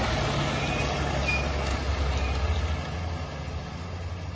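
Fire ladder truck's engine running with a heavy low rumble as it drives close past and pulls away, the sound fading over the last couple of seconds.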